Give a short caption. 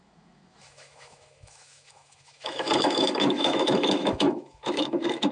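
A cast-iron bench vise being wound by its handle, its screw and sliding jaw giving a rapid metallic clatter.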